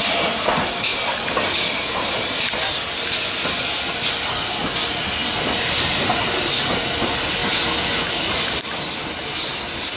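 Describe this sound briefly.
GWR 4575 class small prairie tank locomotive 5542 working slowly.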